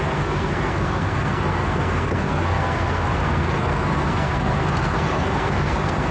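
Lexus LC 500 Convertible's 5.0L V8 idling steadily while its power soft top starts to open. One sharp click about two seconds in, then a few faint ticks as the tonneau cover lifts.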